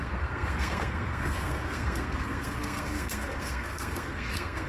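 A few sharp clicks and knocks as a landing net is lifted from the water and handled, over a steady low rumble, with a bird calling faintly in short low-pitched notes.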